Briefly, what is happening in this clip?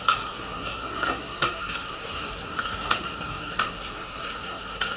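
Inside a standing city bus: a steady mechanical hum from the bus, with scattered sharp metallic clicks and clinks.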